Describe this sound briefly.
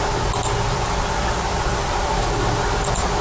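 A few faint, sharp computer mouse clicks, spaced irregularly, over quiet room hiss.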